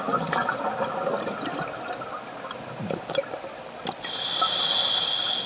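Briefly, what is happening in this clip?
Scuba diver breathing through a regulator underwater, heard from an underwater camera.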